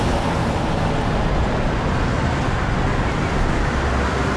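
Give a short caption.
Steady street traffic noise from cars driving past.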